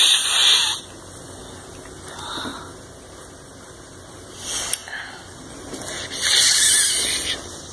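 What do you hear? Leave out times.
A child blowing by mouth into a large plastic inflatable.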